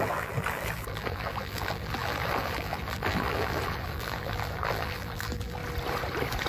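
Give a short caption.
Irregular splashing of a freestyle swimmer's arm strokes and kicks in calm lake water, with water lapping around a paddle board alongside.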